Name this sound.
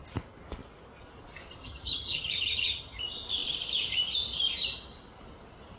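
bird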